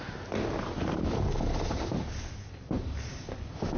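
Soft rustling and low thuds of a person rolling up on a padded exercise mat, with a sharp click about half a second in and another near three seconds.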